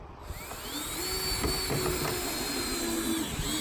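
Cordless drill driving a screw through a steel gate hinge into a wooden rail: the motor spins up in a rising whine, holds a steady high pitch with a few sharp clicks, slows down, then runs again in a short second burst.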